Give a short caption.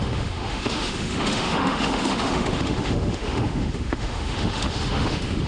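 Wind buffeting a helmet- or chest-mounted GoPro microphone as a mountain bike descends a rough dirt trail at speed, with a steady rumble of tyres over the ground and scattered knocks and rattles from the bike.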